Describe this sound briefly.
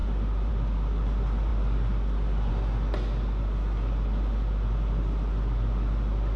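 Steady low hum of the playing hall's background, with scattered light clicks and knocks.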